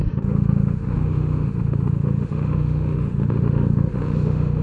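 Cat purring loudly, close to the microphone: a steady, low, rhythmic rumble with slight dips every second or so as the cat breathes.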